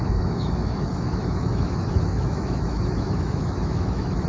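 Outdoor ambience: a low steady rumble, with a faint high insect chirp repeating about twice a second and a thin steady high insect buzz above it.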